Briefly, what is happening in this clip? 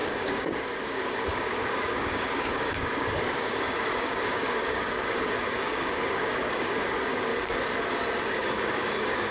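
Electric kettle heating water to the boil: a steady rushing noise.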